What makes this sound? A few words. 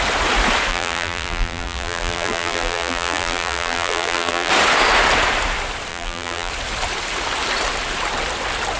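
surf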